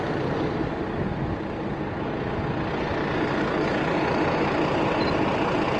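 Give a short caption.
City street traffic: vehicles running past steadily.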